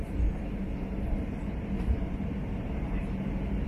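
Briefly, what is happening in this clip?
Passenger aircraft cabin noise as the plane rolls along the runway: a steady engine drone over a low rumble, at an even level throughout.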